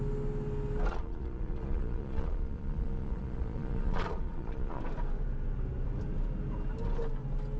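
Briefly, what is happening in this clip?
Skid steer's diesel engine running under load while it pushes snow, with a steady whine that steps up and down in pitch as the machine works. A few sharp knocks from the snow pusher come through along the way.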